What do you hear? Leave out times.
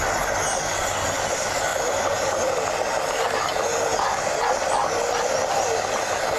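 Steady hiss of a pot of mushrooms and carrots cooking on a small gas burner mounted on a propane cylinder, the food sizzling in the pot.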